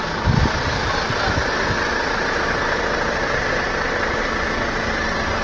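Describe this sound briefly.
Heavy truck's diesel engine idling steadily.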